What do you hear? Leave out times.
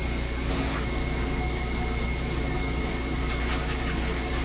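Steady hiss and low hum with a thin high whine: the background noise of an old VHS camcorder recording.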